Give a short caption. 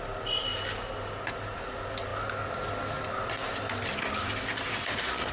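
Paper and plastic packaging handled by hand.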